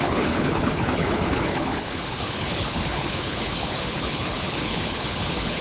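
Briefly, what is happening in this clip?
Wool-mill yarn machinery running: spinning and winding machines giving a steady, dense mechanical din.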